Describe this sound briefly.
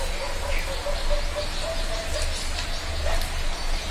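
A person biting and chewing a fried-egg omelet eaten by hand, with short wet mouth clicks over a steady low hum.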